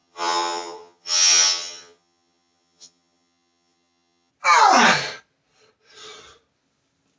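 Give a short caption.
A man grunting with effort while squatting a heavy barbell.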